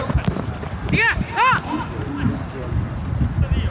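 Soccer players' feet thudding irregularly on artificial turf during play, with one sharp kick of the ball about half a second in. Two short shouts from players follow a little after a second.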